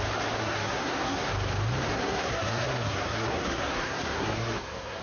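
Fast-moving river water rushing around a truck fording it, with the truck's engine running low underneath, its pitch rising and dipping a little. The rush drops in level near the end.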